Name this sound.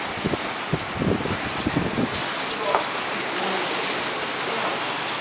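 wind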